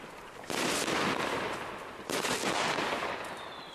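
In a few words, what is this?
firework battery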